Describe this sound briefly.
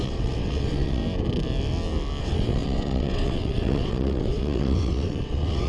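Yamaha Grizzly 700 quad's single-cylinder engine under way, revving up and easing off again and again as it climbs and runs through soft sand.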